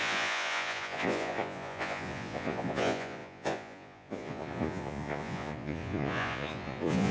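Aerial fireworks bursting overhead: scattered sharp bangs with crackling between them, and the loudest bang near the end.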